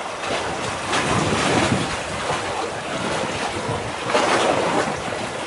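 Small waves washing against concrete breakwater blocks, in gentle surges with two stronger washes, about a second in and again past the middle, along with wind on the microphone.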